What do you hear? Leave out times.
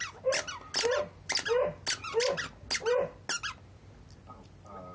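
Plush gingerbread-man squeaker toy squeaking repeatedly as a dog bites down on it: a quick run of about ten sharp squeaks, a pause.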